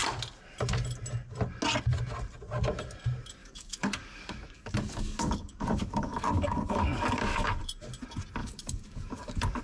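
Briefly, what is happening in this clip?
A long run of irregular metallic clinks, rattles and knocks.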